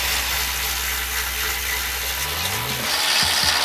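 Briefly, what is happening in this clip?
Cordless electric ratchet with a 15 mm swivel socket and extension, tightening a bumper mounting bolt.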